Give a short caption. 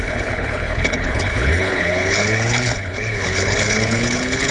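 Suzuki GSF600 Bandit's inline-four engine under way, with heavy wind rush on the microphone.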